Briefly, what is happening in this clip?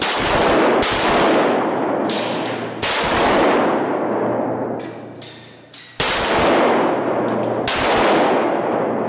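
AKS-74U carbine in 5.45×39 firing.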